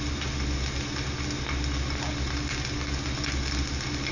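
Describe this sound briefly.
Steady frying sizzle, with light scrapes and taps of a wooden spatula as kimchi fried rice is scooped out of a hot frying pan.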